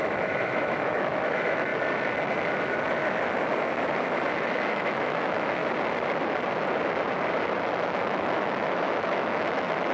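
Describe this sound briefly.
Toyota Corolla Levin race car's engine running hard at racing speed, heard from inside the cabin with heavy road and wind noise.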